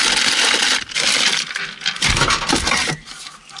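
Rummaging through a wooden storage drawer: crinkling and rustling of packaging for about the first second, then a few sharp knocks and clatters as items are shifted and pulled out.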